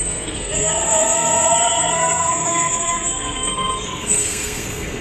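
SNCB/NMBS intercity electric train moving along an underground platform, its wheels squealing in several high, slowly falling tones over a steady rumble. A short hiss of air comes about four seconds in.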